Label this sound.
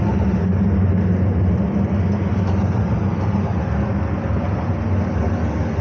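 cable car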